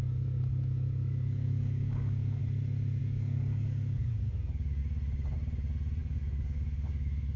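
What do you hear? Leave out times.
Honda ST1300's V4 engine running as the motorcycle is ridden slowly, heard from the rider's seat.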